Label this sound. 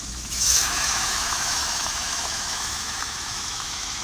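frying fish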